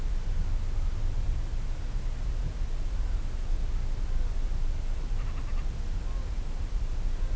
Marloes and St. Brides, UK - european storm petrel ...
Skokholm Island Bird Observatory ... storm petrel calls and purrings ... lots of space between the calls ... open lavalier mics clipped to sandwich box on bag ... calm sunny evening ...